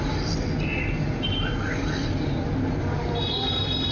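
Slow city traffic heard from a moving car: a steady low engine and road rumble, with a few short high-pitched tones over it, the longest lasting about a second near the end.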